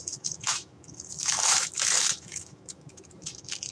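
Plastic wrapping crinkling as it is handled: a run of short crackles, with a longer, louder crinkle from about one and a half to two and a half seconds in.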